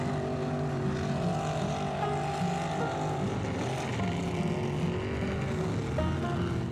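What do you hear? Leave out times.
Lifted mud truck's engine running hard at high revs, the pitch rising and falling as it churns through a mud pit, over a dense wash of spraying mud and water.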